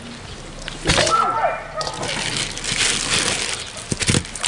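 Wet chunks of raw fish being handled and dropped into a stainless steel bowl: sharp wet slaps and knocks about a second in and twice more near the end.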